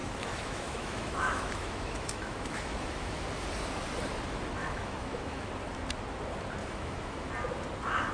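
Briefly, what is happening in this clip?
A cat meowing.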